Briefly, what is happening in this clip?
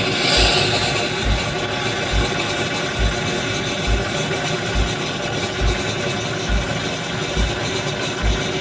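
Automatic espresso machine frothing milk into a mug.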